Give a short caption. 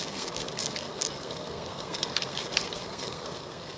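Potatoes frying in a pan on a camp stove.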